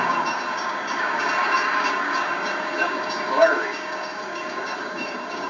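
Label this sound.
television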